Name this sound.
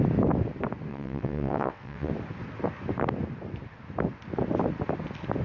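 wind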